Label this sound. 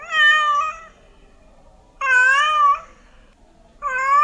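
cat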